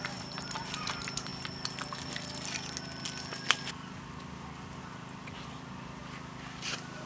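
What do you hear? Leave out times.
Pot of soup at a rolling boil over a wood fire: a steady low bubbling, with a few sharp clicks and faint short chirps.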